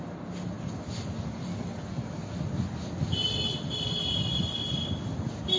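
Cloth wiping marker off a whiteboard: a steady rubbing, with high squeaks from the cloth about three seconds in and again briefly near the end.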